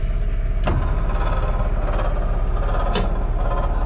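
Motorized entry-step cover sliding open, with a sharp click about a second in and another about three seconds in. Under it is the steady low drone of the motorhome's onboard generator running.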